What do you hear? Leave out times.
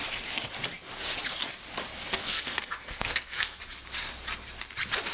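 Pet ferret wrestling with a hand inside a fleece bed: continual scuffling and rustling of the fabric, with quick soft clucks of the ferret's play 'dooking'.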